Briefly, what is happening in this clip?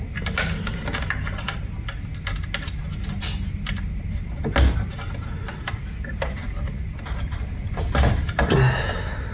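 Wires and a small plastic connector being handled and fed through a garage door opener's metal frame.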